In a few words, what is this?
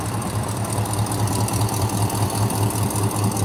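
car engine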